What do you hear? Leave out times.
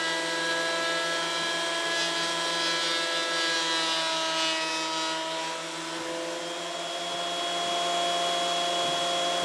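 Benchtop thickness planer running.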